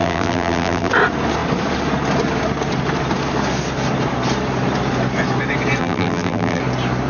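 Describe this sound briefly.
Lada Niva engine running steadily, heard from inside the cabin while driving on a rough dirt road, with a few short knocks and rattles from the body over the bumps.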